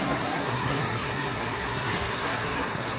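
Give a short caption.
Steady hum and hiss of port traffic and machinery on the quayside below, with no single vehicle standing out.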